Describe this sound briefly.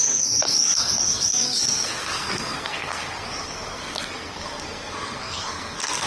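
A small bird calling.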